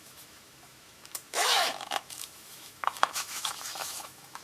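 Zipper of a plastic pencil pouch pulled open in one quick stroke, followed by clicks and rustling as small bottles are handled and taken out of it.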